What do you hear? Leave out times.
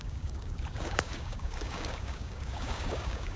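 Fire crackling with irregular sharp pops, a few of them louder, over the steady sound of running, trickling water.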